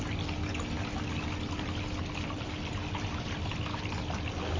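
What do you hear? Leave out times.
Water trickling and splashing steadily down the tiers of a six-tier polyresin rock cascade fountain, with a faint steady hum underneath.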